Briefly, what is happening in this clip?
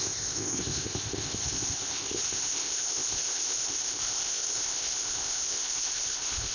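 Sky bike rolling along its high steel cable while being pedalled: a steady rushing hiss with a low rumble that comes and goes.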